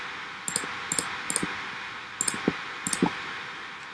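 Several scattered, light clicks of a computer mouse over a faint steady hiss.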